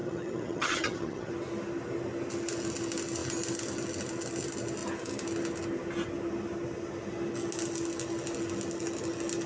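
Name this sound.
arc welder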